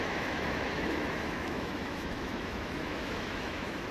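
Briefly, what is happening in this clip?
Heavy rain pouring onto a paved parking lot in a severe thunderstorm.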